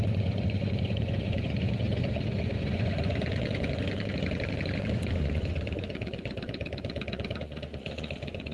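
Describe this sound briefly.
Harley-Davidson FXR's Evolution V-twin engine running as the bike rolls along and slows.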